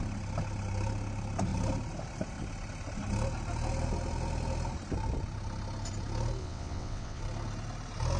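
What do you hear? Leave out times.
JCB 3DX backhoe loader's diesel engine running, its note strengthening and easing as the backhoe arm, stabiliser legs and loader bucket are worked.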